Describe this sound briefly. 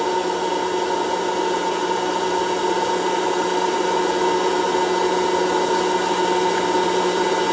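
Hot-air popcorn popper running: a steady whirring blower with a hum.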